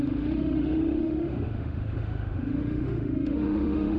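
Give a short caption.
Dirt bike engine running under way on a sandy trail.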